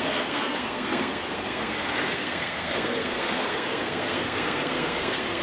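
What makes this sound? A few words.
machinery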